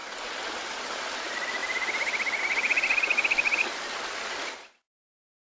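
Running water rushing steadily, with a rapid pulsed trill rising slightly in pitch over it from about one to three and a half seconds in; all of it cuts off sharply about four and a half seconds in.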